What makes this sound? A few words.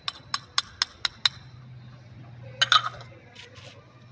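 spoon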